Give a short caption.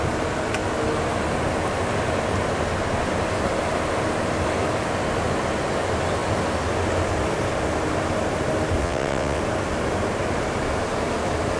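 Steady cabin noise inside an Embraer E195 cockpit while taxiing: air-conditioning airflow over the GE CF34-10E turbofans at idle, an even rushing hiss with a faint steady hum.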